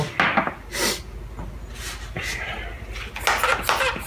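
Workbench handling sounds: a few sharp clicks and knocks of small carburettor parts and a plastic spray bottle being picked up. There is a short hiss about a second in, and a brief bit of voice at the very start.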